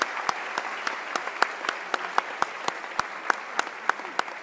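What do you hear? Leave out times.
Audience applauding.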